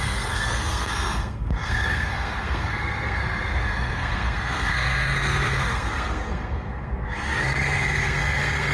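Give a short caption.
Radio-controlled model boat's electric motor whining steadily.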